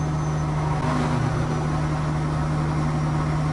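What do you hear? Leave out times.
Steady low drone of a semi truck's engine and road noise heard inside the cab while driving, with an even low hum and no change in pitch.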